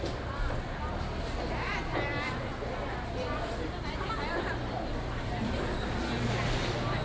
竹南第二公有零售市場, Zhunan Township - Walking through the market
Walking through the market, Traffic Sound